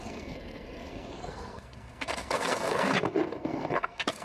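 Skateboard wheels rolling over concrete, then a run of sharp board clacks and rolling noise as a trick is done on a concrete wall, ending in a sharp clack of the board landing.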